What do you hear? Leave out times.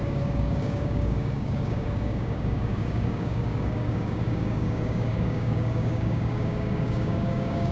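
Mercedes-Benz O 405 G articulated bus under way, its diesel engine and drivetrain running with a steady low rumble.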